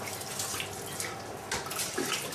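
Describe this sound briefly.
Red wine (Beaujolais) poured from a bottle into a marinade of chicken pieces, a steady stream with irregular splashes.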